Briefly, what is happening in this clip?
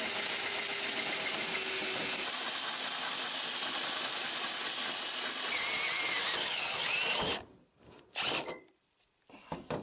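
A power tool running steadily while cutting a hole for the grey water tank's vent pipe.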